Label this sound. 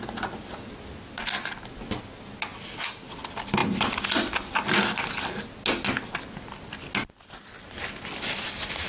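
coins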